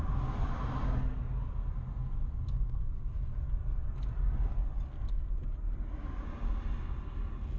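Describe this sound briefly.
Car driving on a road, heard from inside the cabin.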